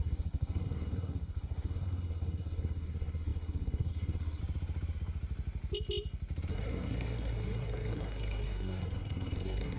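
Motorcycle engine idling with a steady, rapid beat, with a short beep about six seconds in. The bike then pulls away and accelerates through the gears, the engine note rising and falling with each shift.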